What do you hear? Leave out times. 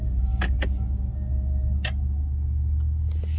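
Steady low hum of the 2014 Prius Plug-in running, heard inside the cabin.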